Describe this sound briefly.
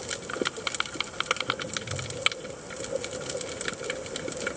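Underwater ambience picked up by a camera in its housing: a dense, irregular crackle of small clicks over a steady hum.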